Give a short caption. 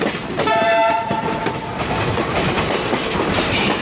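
Diesel train passing on the tracks: wheels clicking and clattering over the rails.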